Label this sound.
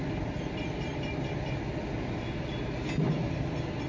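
machinery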